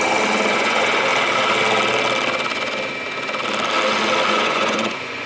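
Milling machine end mill cutting into a metal block: a steady machining noise with a high, steady whine. It eases briefly about three seconds in and drops away about five seconds in.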